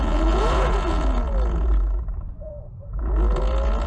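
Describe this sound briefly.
Eride Pro SS electric dirt bike's motor and drivetrain whining under throttle, the whine rising and falling with speed over wind rumble on the microphone, in two runs with a short let-off between them; the rider wonders whether a damaged jackshaft is behind the drivetrain noise. Before the first run come a few sharp knocks.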